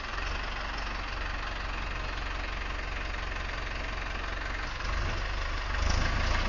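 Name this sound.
tractor engine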